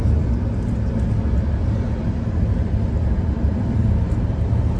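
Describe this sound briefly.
Steady low rumble of tyre and engine noise inside a car cabin while driving on the open highway.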